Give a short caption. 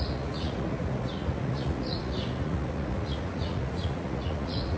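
Steady rushing and churning of hot tub jets, with small birds chirping repeatedly.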